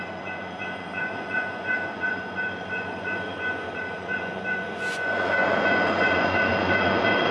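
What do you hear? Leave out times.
Union Pacific freight train of diesel locomotives and hopper cars rolling through a grade crossing, its steel wheels rumbling on the rail, with the crossing's warning bell ringing.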